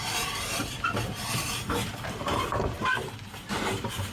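A metal ladle and a wide aluminium pan of stew on a portable gas stove clink and knock a few times as the pan is handled, the loudest knocks about two and a half seconds in, over a steady hiss.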